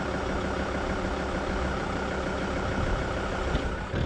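Vehicle engine running steadily.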